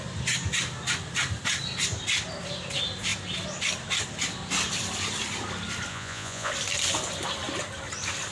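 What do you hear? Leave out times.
Hands rubbing and pulling scalded hair off a piglet carcass in a basin of hot water, making a run of short scraping and splashing sounds.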